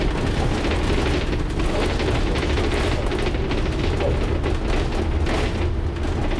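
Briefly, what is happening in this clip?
Bus running on the road, heard from inside: a steady low rumble of engine and road noise, with faint voices of passengers now and then.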